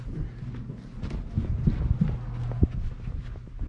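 Footsteps while walking, with irregular low thumps, rustling and a few sharp clicks as clothing rubs and knocks against a belt-mounted action camera.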